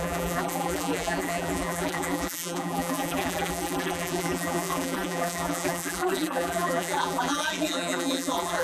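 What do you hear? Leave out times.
Many passengers chattering at once inside a train car, over the steady running noise of the railcar.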